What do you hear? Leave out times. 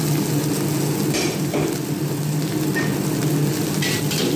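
Fried rice being stir-fried in a carbon-steel wok over a high gas flame: a metal ladle and spatula scrape and clang against the wok in quick runs of strikes, over sizzling and a steady low hum.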